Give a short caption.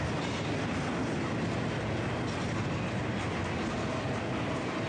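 Double-stack intermodal container cars rolling by on steel wheels: a loud, steady rumble and clatter of wheels on the rails that does not let up.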